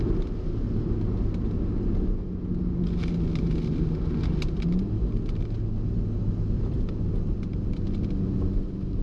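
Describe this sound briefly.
Alfa Romeo 4C's turbocharged four-cylinder engine running under way, its note rising and falling several times with the revs, over a steady rush of road noise.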